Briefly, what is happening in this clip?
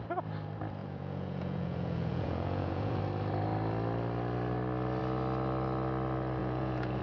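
Four-stroke scooter engine running under way.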